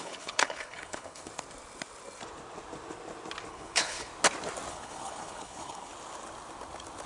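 Skateboard wheels rolling on concrete, with a series of sharp board clacks; the two loudest come about three and a half seconds in, half a second apart.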